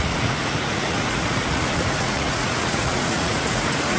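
Steady rush of a mountain stream cascading over rocks, an even hiss without breaks.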